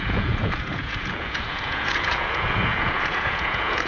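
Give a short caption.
Wind buffeting the microphone with a steady rushing noise while moving along the greenway, with a few light clicks.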